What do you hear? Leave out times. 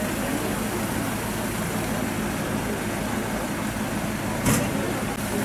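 A vehicle engine idling steadily.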